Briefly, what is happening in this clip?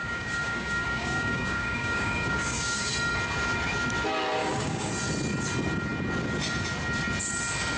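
Freight train's hopper cars rolling past close by, a continuous rumble with wheel clatter.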